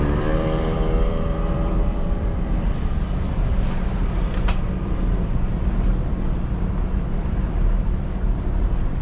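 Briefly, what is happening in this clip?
Steady low rumble of the boat's engine with wind and water.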